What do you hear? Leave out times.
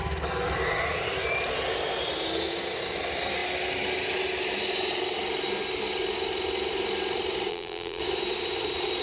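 Electric concrete cutter's diamond blade cutting through a concrete slab: a loud, steady whine over grinding noise.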